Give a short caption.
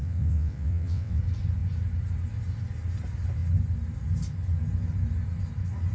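A steady low rumble that rises and falls slightly throughout.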